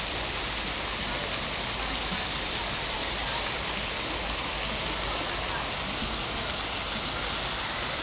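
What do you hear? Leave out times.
Steady rush and splash of water from a swimming pool's jets or cascade, a constant hiss with no breaks.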